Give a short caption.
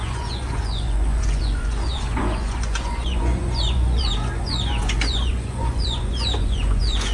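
A bicycle tyre being worked off its rim by hand, with a few sharp clicks and knocks. Behind it, birds chirp and cluck steadily.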